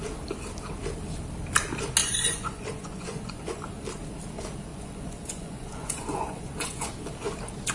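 A person faintly chewing a mouthful of lettuce with closed lips, with a few soft crunches scattered through.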